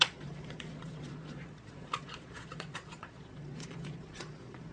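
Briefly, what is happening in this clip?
Scattered metallic clicks and clinks as a Phillips screwdriver, small screws, a 3.5-inch hard drive and a 2.5-inch drive bracket are handled against a steel PC case.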